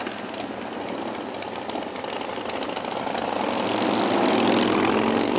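Cruiser motorcycles of a group ride pulling out and riding past, their engines getting louder until one passes close about four and a half seconds in, its pitch rising slightly as it accelerates.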